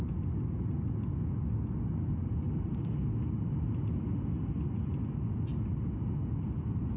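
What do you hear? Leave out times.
Steady low rumble of jet engines and rushing air heard inside an airliner cabin on final approach, the aircraft descending with flaps out for landing.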